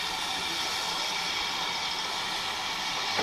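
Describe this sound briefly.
Standing steam locomotive hissing steadily.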